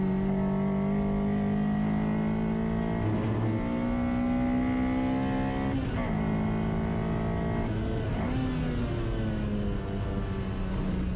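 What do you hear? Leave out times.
Lotus Exige 190's 1.8-litre Toyota four-cylinder engine under hard acceleration, heard from inside the cabin: its note climbs through the revs and dips back at each of several gear changes, over steady road and wind noise.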